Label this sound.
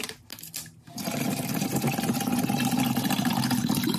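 pouring water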